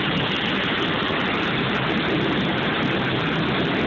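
Steady, loud engine noise that holds unchanged throughout, with no break or change in pitch.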